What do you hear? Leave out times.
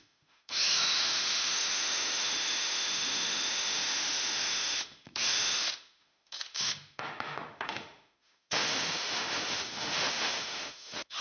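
Cordless drill boring into plywood.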